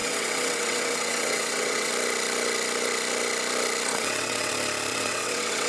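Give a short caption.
12 V portable tyre-inflator air compressor running with its hose outlet blocked.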